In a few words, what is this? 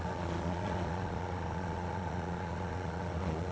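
skid steer engine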